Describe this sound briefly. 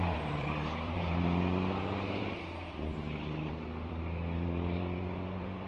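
Diesel semi-truck engines running.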